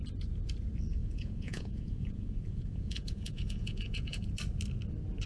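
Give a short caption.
Tabby cat crunching dry kibble.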